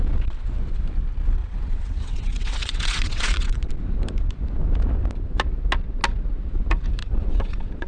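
Wind buffeting the microphone with a heavy low rumble, over sharp crinkles and clicks of plastic food packaging being handled, with a longer rustle about two and a half seconds in.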